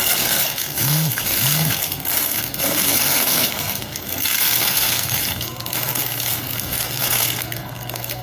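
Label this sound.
paper wrapper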